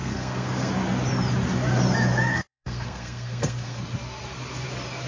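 Farmyard ambience: small birds chirping and a chicken calling once, over a steady low hum. The sound drops out for a moment a little before halfway.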